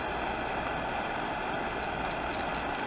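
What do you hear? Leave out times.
Steady hiss of a handheld gas torch's blue jet flame heating a brass eutectic-alloy overload heater.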